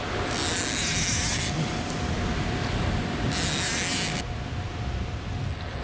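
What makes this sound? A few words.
wind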